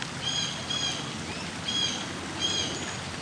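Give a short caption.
A bird calling, about six short repeated notes, some in quick pairs, over a steady low background noise.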